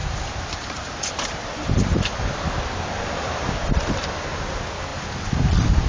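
Wind buffeting the phone's microphone in low rumbling gusts, with a single sharp knock about three and a half seconds in.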